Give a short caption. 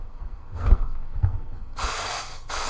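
Canned-air duster blowing through its straw into the inside of a 4x4 puzzle cube, to dry the silicone lubricant.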